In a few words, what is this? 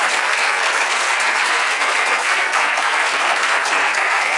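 audience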